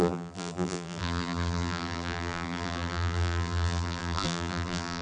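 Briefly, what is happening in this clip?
Several knocks and clatters of objects being handled on a wooden shelf.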